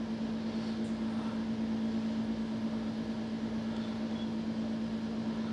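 Steady hum of a running machine: one constant tone that holds without a break or change in pitch.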